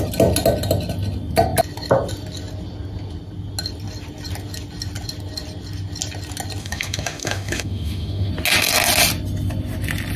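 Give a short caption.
A utensil scraping and clinking against a glass bowl while food is stirred.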